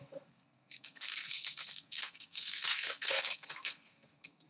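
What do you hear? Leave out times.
A cardboard box of trading-card packs being torn open and the card-pack wrappers crinkled and ripped: a busy run of sharp crackles and tearing bursts.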